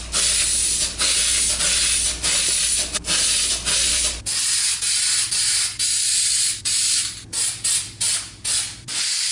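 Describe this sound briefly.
Rust-Oleum Universal aerosol spray paint can hissing in a run of short spray passes.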